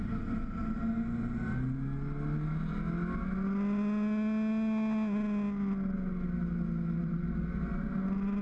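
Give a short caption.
Motorcycle engine heard from the rider's own bike, its note falling and rising smoothly as the throttle is eased and opened through the bends.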